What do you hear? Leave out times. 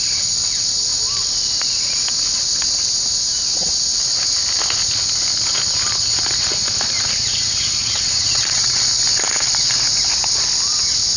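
Steady high-pitched chorus of insects, with faint scattered rustles and clicks beneath it.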